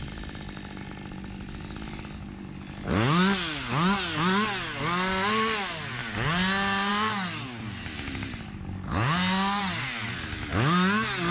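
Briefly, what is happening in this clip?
Chainsaw limbing a felled birch: the engine revs up to full throttle and drops back again and again as each branch is cut.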